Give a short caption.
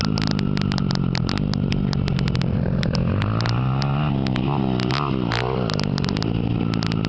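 Honda CRF80 and CRF100 four-stroke dirt bike engines revving up and easing off again and again as the bikes ride and jump.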